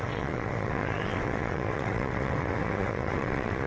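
Steady, faint background noise: room tone with a low hum and no distinct events.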